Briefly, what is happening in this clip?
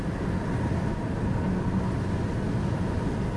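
Steady road and engine noise heard from inside a moving car, tyres running on wet pavement.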